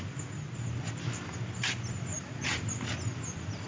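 Steel shovels scraping into a pile of wet sand and pitching it into a truck bed by hand: four or five separate scrapes about a second apart, the loudest near the end.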